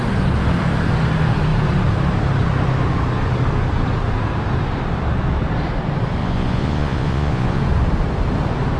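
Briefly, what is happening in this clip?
Steady street traffic noise: a continuous low rumble of vehicles.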